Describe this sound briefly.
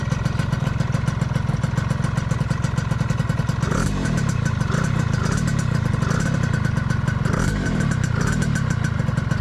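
Honda Dio two-stroke scooter engine running on a new aftermarket exhaust pipe, a steady pulsing idle.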